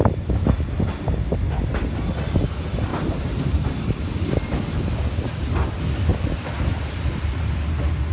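Passenger train coach running on the rails: a steady low rumble with irregular clicks and knocks from the wheels.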